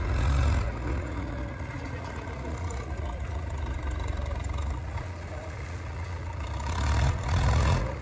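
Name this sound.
tractor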